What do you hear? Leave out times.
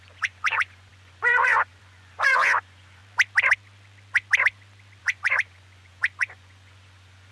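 Quail calling.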